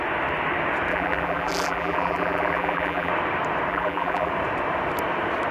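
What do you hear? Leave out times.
Jet engine noise from a twin-engine airliner on low approach with gear down.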